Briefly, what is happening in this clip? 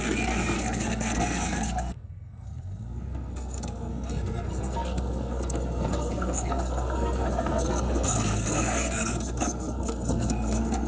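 Heavy diesel earthmoving machinery running under load: a steady low engine drone with clattering on top.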